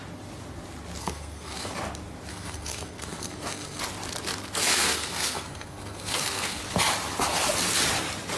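Rustling of a saree's cloth as it is unfolded and handled, in irregular bursts, loudest about halfway through and again a couple of seconds later.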